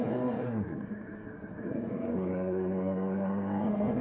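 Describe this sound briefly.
Motorcycle engine pulling away from low speed.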